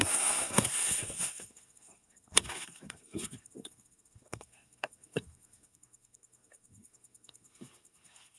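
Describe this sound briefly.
Handling noise.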